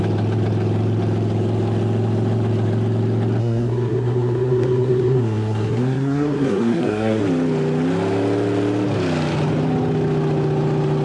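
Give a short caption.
Mega mud truck's engine heard from inside the cab, running steadily at one pitch.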